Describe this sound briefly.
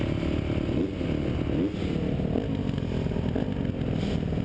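Motocross bike engines revving up and down over and over, the pitch rising and falling in quick sweeps, several engines overlapping, with scattered knocks and rattles.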